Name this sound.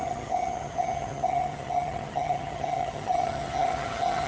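level crossing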